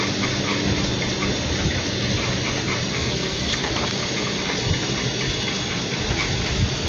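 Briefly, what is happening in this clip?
Steady whir of an electric fan running, with a low motor hum, and a few soft clicks and rustles of thick omnibus pages being turned.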